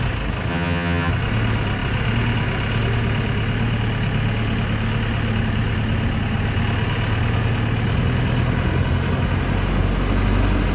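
Truck engine running steadily under a constant rumble of road noise, with the deepest part of the engine note growing stronger near the end.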